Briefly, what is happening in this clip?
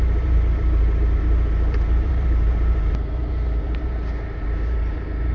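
Volkswagen 1.9 TDI PD diesel engine idling steadily.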